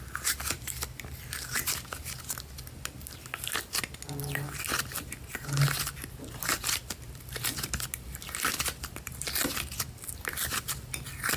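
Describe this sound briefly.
Thick, sticky slime being squeezed, scraped out of a plastic container and stretched by hand, giving a continuous run of irregular sticky clicks, pops and crackles.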